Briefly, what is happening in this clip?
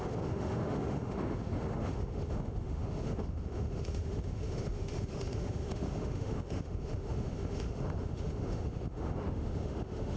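Steady wind rush on the microphone of a handlebar-mounted camera on a moving bicycle: a loud, even, low rumble with no breaks.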